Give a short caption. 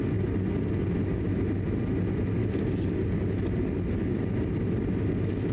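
Steady cabin noise of a jet airliner climbing after takeoff: engines and rushing air, deep and even, with faint steady high whines on top.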